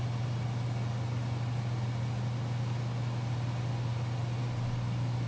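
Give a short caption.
Steady low mechanical hum with a faint even hiss, unchanging throughout, as from a running household appliance such as a fan or air conditioner.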